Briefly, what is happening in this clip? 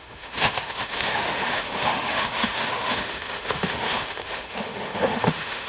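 Packaging crinkling and rustling as items are rummaged through in an opened shipping box.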